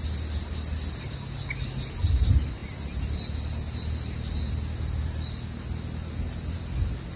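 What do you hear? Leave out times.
Steady high insect drone with many scattered small bird chirps.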